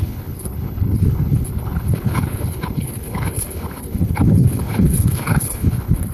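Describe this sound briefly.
Hoofbeats of a Polish Arabian horse cantering on grass under a rider, a run of repeated knocks over low rumbling.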